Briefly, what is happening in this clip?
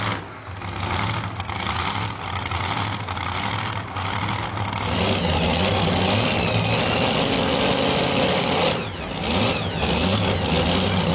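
Supercharged engine of a modified two-wheel-drive pulling truck idling at the starting line.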